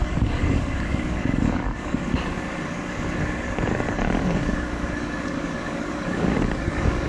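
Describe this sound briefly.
Small fiberglass boat's outboard motor running steadily, mixed with wind buffeting the microphone.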